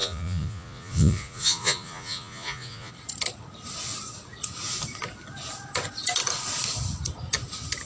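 Scattered light metallic clicks of needle-nose pliers and a piston-pin circlip against a Yamaha Vega ZR piston as the circlip is worked into its groove, with a few sharper clicks about five and a half seconds in and some dull bumps from handling.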